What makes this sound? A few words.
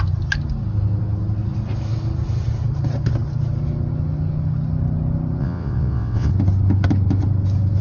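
pouring fluid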